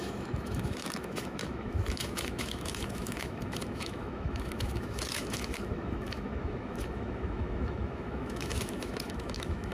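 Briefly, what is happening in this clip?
Plastic snack packets crinkling and crackling as they are handled and turned over in the hands, in irregular sharp crackles.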